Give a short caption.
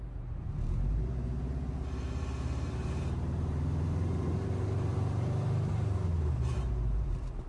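Subaru Impreza WRX STi's turbocharged flat-four engine, heard at the exhaust tailpipe.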